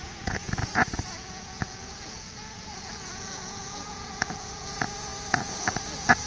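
Bumblebees buzzing in their opened nest: a wavering, several-pitched hum that grows steadier from about two and a half seconds in, with scattered sharp clicks over it.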